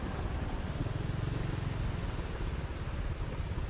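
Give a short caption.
A motorbike on the move: steady engine and road noise, with a low rumble that swells and fades throughout.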